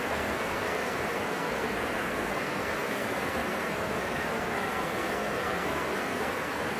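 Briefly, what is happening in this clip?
Heavy rain falling, a steady dense hiss without pause.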